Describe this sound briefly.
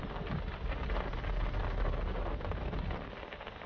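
Wind rumbling on the microphone over a steady rough hiss as a Xiaomi M365 Pro 2 electric scooter ploughs through dry powder snow.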